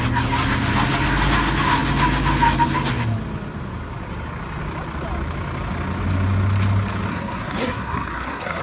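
Heavy truck engines revving hard under load for about three seconds as a fire engine is pulled out of mud, with a loud rushing noise over the engine note, then dropping back. A second, shorter swell of engine power comes a little after six seconds, and there is a single sharp click near eight seconds.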